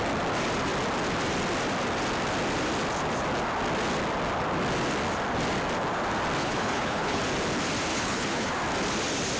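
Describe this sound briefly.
Small aircraft in flight: a loud, steady rush of engine and airflow noise with no distinct engine note.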